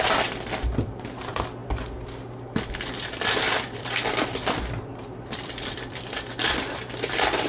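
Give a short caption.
Panini Contenders Football hobby box and foil card packs being handled and opened by hand: irregular crinkling and tearing of pack wrappers mixed with sharp clicks and taps of cardboard.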